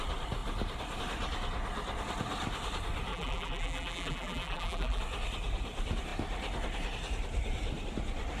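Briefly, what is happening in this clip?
Steam-hauled train on the move, heard from an open carriage window: the two Pacific steam locomotives working hard up front, over the steady running of the carriage wheels on the rails.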